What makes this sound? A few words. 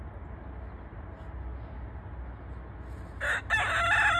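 rooster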